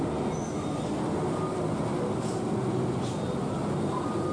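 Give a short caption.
Heavy diesel truck engines pulling slowly up a steep hairpin bend: a steady, loud drone whose pitch shifts a little, with a few short high hisses.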